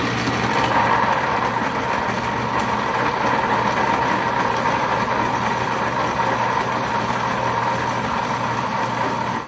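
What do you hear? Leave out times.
Pampered Chef Deluxe Cooking Blender crushing ice for a frozen drink.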